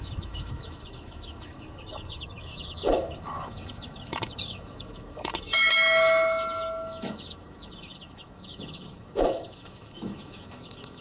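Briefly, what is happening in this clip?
Hen clucking in short low notes while her chicks cheep faintly and continuously.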